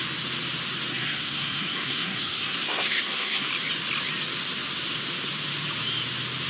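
Steady outdoor hiss, with a brief burst of bird chirps about three seconds in.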